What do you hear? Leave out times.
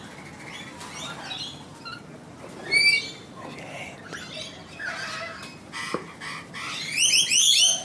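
Rainbow lorikeets calling at close range.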